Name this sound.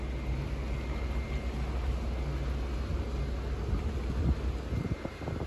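outboard motor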